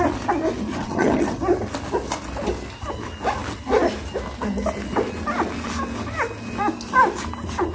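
Twelve-day-old Dalmatian puppies nursing, giving a string of short, high squeaks and whimpers as they suckle.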